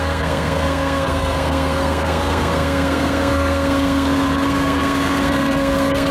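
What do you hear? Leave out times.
Same Audax 220 tractor's diesel engine running steadily under load while driving a Maschio Aquila power harrow through dry soil.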